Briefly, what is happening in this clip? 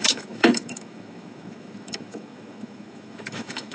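Light metallic clicks and taps of a steel vernier caliper and a steel shaft being handled at a lathe that is not running.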